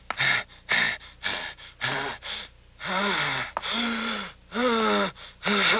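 A man's voice gasping, with several short sharp breaths, then three drawn-out groans in the second half.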